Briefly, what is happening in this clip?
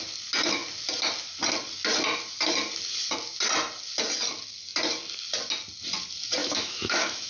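Cubes of cottage cheese being stirred and fried in hot oil in a pan.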